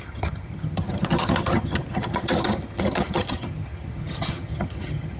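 Irregular plastic clicks and knocks from hands handling the scanner's small drive motor and gear assembly in its plastic housing. They start about a second in, with two sharper clacks near the middle, and stop about two-thirds of the way through.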